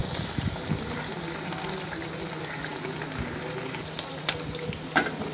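Medu vadas (urad dal fritters) deep-frying in hot oil in an aluminium kadai over a medium flame: a steady sizzle, with a few sharp crackles in the last two seconds.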